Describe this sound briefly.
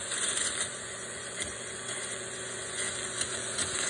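Magic Bullet blender motor running steadily, blending a liquid smoothie of cream, almond milk and hemp seeds.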